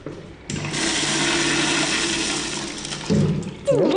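Wall-mounted urinal flushing. A sudden rush of water starts just under a second in, runs steadily down the bowl, and eases off near the end.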